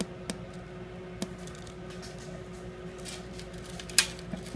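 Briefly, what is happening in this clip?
Turtle splashing in a shallow aquarium: a few light clicks.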